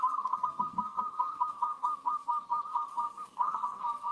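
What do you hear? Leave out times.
Several caged local zebra doves cooing in turn, short phrases alternating with long rolling trilled coos, two birds overlapping at times.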